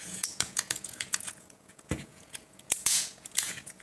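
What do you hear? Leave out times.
Irregular plastic clicks, small cracks and scraping as a small screwdriver pries apart the glued seam of a laptop battery pack's plastic case.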